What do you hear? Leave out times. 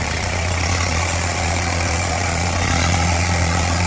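Kubota tractor's diesel engine working as the tractor pushes and grades soil with its front blade, the engine note rising and falling as it works.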